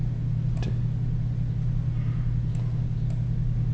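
A steady low hum in the background of a desktop screen recording, with a few faint clicks from working the computer mouse.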